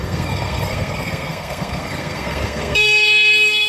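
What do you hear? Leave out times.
JCB 3DX backhoe loader's diesel engine running steadily as the machine works.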